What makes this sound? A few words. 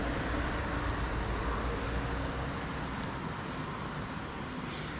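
engine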